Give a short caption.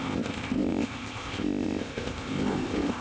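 2019 KTM 300 XC-W TPI's fuel-injected two-stroke single-cylinder engine being ridden hard, revving up and down in short bursts as the throttle is opened and closed, with several quick rising whines as it pulls.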